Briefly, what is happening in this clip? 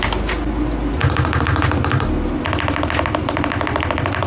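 Fantech Maxfit81 mechanical keyboard with lubed Moondrop Lunar Light linear switches and poron plate foam, typed on fast: a dense run of key clacks with a few brief pauses.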